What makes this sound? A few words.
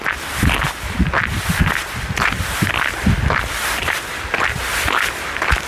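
footsteps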